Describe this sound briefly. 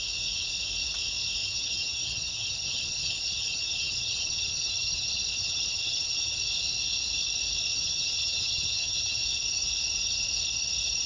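Night insects chirping: a dense, steady cricket chorus.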